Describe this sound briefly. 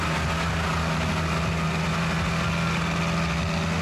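Big-tyred lifted mud truck's engine running steadily as it churns slowly through deep mud.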